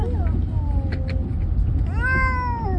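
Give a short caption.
Cat meowing from inside a wire carrier.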